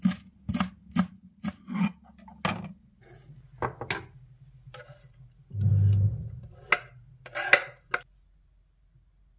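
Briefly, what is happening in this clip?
Knife chopping fresh dill on a bamboo cutting board.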